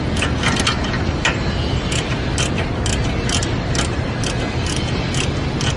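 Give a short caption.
Light metallic clicks as the bracket bolt for a braided steel brake line is fitted at the caliper. A few scattered clicks come first.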